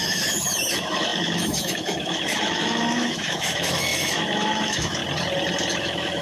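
Forklift working at a truck in a loading yard: a steady machine hum with faint whines that rise and fall, light clicks and a soft knock about four and a half seconds in.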